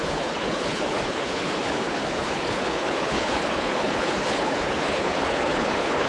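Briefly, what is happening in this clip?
Steady wind rushing over the microphone outdoors, an even unbroken noise.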